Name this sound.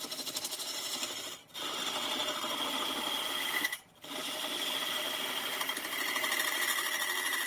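woodworking tool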